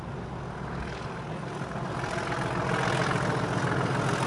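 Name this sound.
diesel locomotive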